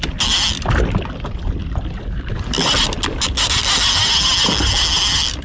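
Spinning fishing reel being cranked to bring in a hooked fish. It gives a high whir in two bouts, a short one at the start and a longer one from about two and a half seconds in, with a low rumble underneath.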